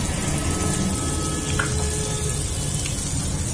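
Hot oil sizzling steadily in a kadai as a tempering of mustard seeds, asafoetida and turmeric fries, over a low steady hum. A faint tick comes about one and a half seconds in.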